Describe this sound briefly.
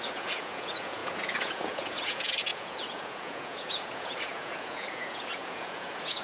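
Many short bird chirps and calls, scattered irregularly, over a steady background hiss.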